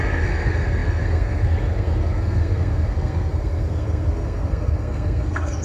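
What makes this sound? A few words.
traffic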